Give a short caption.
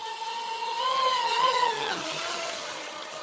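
Brushless electric motor of a Pro Boat Impulse 32 radio-controlled boat whining at speed.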